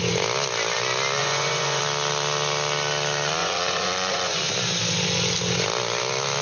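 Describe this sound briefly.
Small 50cc pit bike engine revved hard through a rear-tyre burnout.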